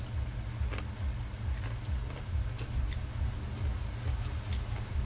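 Eating sounds: fried rice vermicelli being eaten with fork and spoon, with a few light clicks of the utensils and noodles being slurped. Under it a steady low rumble runs, the loudest sound.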